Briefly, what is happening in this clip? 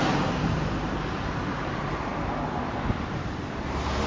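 Road traffic passing.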